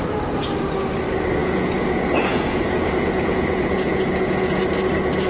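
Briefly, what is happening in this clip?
Diesel locomotive engine running steadily under a high whine.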